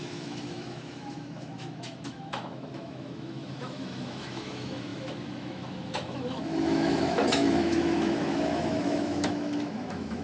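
Scattered metal clicks and knocks as a gear shaft is set into a lathe's three-jaw chuck and the chuck is tightened with its key, over a steady low machine hum. A louder steady hum swells for about three seconds past the middle.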